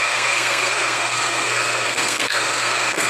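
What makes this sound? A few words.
room noise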